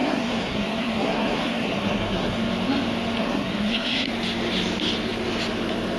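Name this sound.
mechanical hum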